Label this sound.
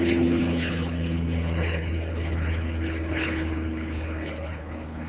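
engine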